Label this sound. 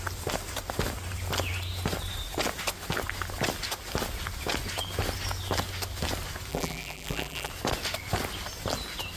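footsteps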